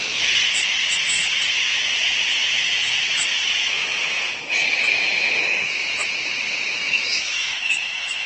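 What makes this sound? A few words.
hiss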